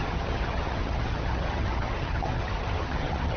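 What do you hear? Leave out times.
Steady rushing of a river flowing.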